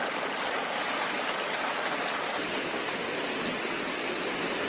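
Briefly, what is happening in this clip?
A small rocky stream rushing and splashing over stones in a steady, unbroken wash of water.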